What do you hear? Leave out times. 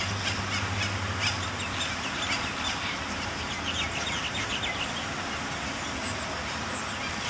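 Western corellas calling with a scatter of short high notes.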